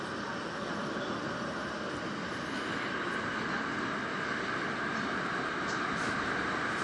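Daejeon Metro Line 1 train running through a tunnel: a steady rolling rumble of wheels on rail, gradually getting louder.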